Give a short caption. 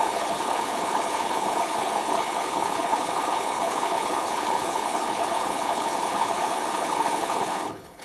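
Hoover Optima OPH714D washing machine taking in water through its inlet valve.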